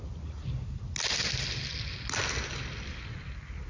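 A cricket ball cracked off a bat, then a second, softer knock about a second later, each ringing out in the echo of a large indoor sports hall.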